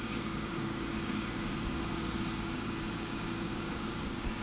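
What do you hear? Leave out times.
Tata Hitachi hydraulic excavator's diesel engine running steadily as the boom and bucket dig soil.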